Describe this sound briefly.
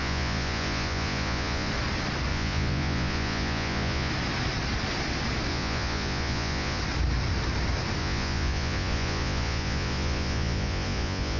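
The Madeline Island ferry pushing through broken Lake Superior pan ice: a steady, loud rushing wash of ice and water along the hull, with the ferry's engine rumbling underneath.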